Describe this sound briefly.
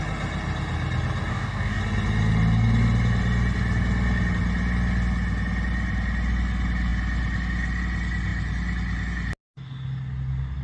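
Diesel engine of a big semi tractor pulling a loaded tanker, running loud and low as it pulls away and passes, its pitch rising and dropping several times as it works up through the gears.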